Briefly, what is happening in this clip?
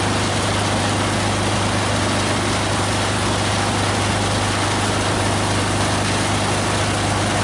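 The 18 HP diesel engine of a multi-blade plastic grinder running steadily, a strong low hum under a dense, even machine noise that does not change.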